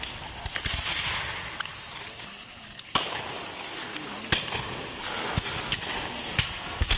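Scattered black-powder blank gunfire from reenactors' pistols and muskets: about a dozen shots at irregular intervals, some faint and some close and sharp, the loudest about three seconds in, over a steady rushing noise.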